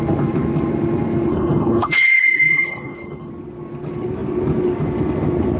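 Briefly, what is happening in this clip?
Forklift running steadily while being driven.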